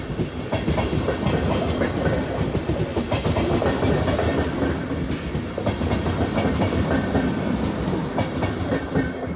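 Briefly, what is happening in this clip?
A historic electric locomotive hauling a passenger train approaches and runs past.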